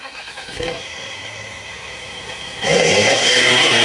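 Audi A4 B8 3.0 TDI V6 diesel starting through a BBM Motorsport aftermarket exhaust, settling to a steady idle. About two and a half seconds in it is revved sharply, the pitch rising and then falling back.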